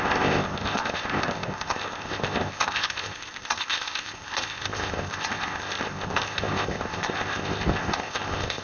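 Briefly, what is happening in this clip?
Handbike rolling along a dirt and gravel road.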